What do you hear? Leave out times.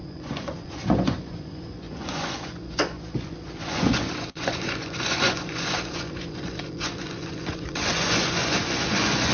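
Plastic Ciao Churu cat-treat tubes crinkling and tearing open.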